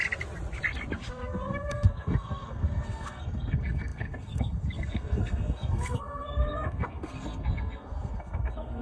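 Chickens clucking: many short calls, with a few longer drawn-out notes in between.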